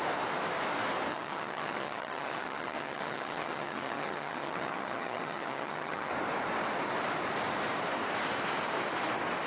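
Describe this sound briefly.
Handheld propane torch burning with a steady hiss, its flame played on sodium on sand to get the reaction started.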